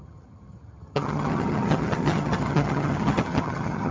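Explosive demolition of a high-rise building: the blast arrives suddenly about a second in, followed by a rapid string of sharp cracks for about two seconds, over a loud, steady rumble as the tower comes down.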